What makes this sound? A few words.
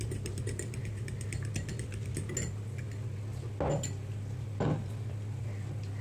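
egg beating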